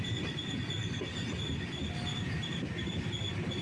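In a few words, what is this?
train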